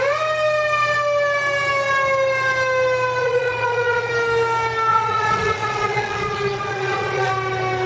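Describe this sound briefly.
Loud fire engine siren wailing.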